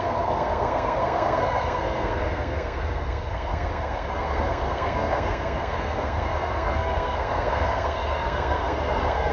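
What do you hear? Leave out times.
Freight train wagons rolling past close by: a steady rumble and rattle of wheels on rail, with faint high ringing tones from the wheels.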